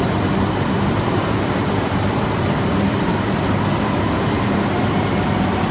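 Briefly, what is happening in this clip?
Shinkansen train of E5 and E3 series cars at the platform.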